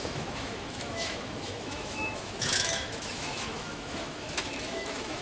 Shopping in the supermarket. The sound of the cashiers beeping.
Recorder: Tascam DR-40
City: Omsk
Recorded at 2014-03-29
supermarket, cashiers-beeping, hum, Shopping, field-recording